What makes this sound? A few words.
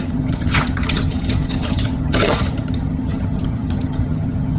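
trading cards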